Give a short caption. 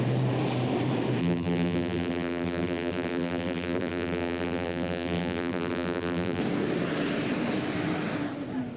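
Unlimited racing hydroplane's gas-turbine engine: a high whistling whine that comes in suddenly and climbs in pitch, swelling into a loud, even rushing roar as the boat runs past.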